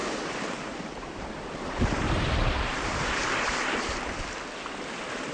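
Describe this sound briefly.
Sea surf surging and washing over the shore rocks.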